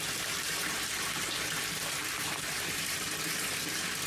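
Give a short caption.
Water splashing and gushing steadily where the jet of an ACP-631 submersible water pump breaks the surface and churns the water around it, with a steady low hum underneath.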